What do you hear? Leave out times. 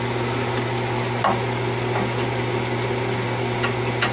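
Small scattered clicks and ticks: the alignment tool knocking and turning against the TV's metal IF coil cans as a coil slug is adjusted.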